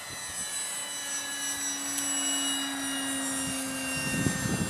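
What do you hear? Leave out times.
Electric brushless motor and propeller of a Durafly Tundra RC bush plane whining in flight, a steady high-pitched drone that grows louder as the plane comes closer.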